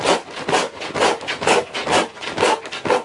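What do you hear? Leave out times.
Built-in foot pump of a nylon inflatable camping mat being stomped on repeatedly, a steady rhythm of squashing, crinkling strokes with a few short pauses, pushing air into the mat through its open valve.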